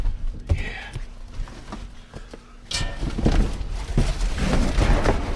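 Rummaging through a dumpster packed with cardboard boxes, shoes and plastic bags: rustling, scraping and thuds, with a few separate knocks at first and busier rustling and knocking from about halfway.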